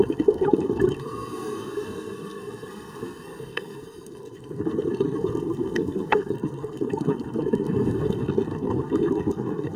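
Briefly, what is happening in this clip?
Scuba diver breathing underwater through a regulator.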